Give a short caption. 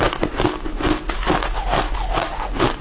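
Frozen shaved ice with passion fruit pulp being bitten and chewed close to a clip-on microphone: a dense, unbroken run of crisp crunches and crackles.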